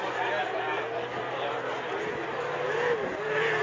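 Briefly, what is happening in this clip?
A pack of crosscart racing engines, up to 600 cc, running around a dirt track.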